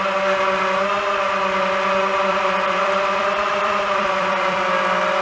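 FPV quadcopter drone's motors and propellers whining steadily in flight, the pitch wavering slightly up and down as it manoeuvres.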